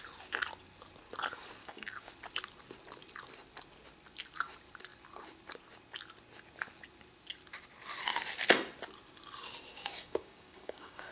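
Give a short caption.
A person biting into and chewing a raw apple: crisp, crunchy bites and chewing, with a few louder crunches along the way.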